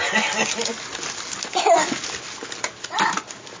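A small child's wordless vocalising, with a short high-pitched squeal about two seconds in and scattered light crinkles and clicks.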